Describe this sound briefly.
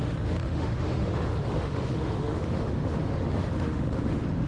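Off-road motorcycle engine noise, loud, steady and unbroken.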